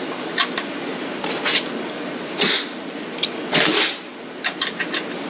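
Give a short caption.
Small metal clicks and clinks of screws and a socket extension being picked up and handled on a workbench.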